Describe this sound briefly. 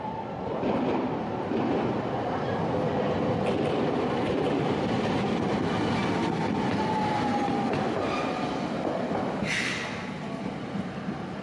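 Toden Arakawa Line tram running past at close range.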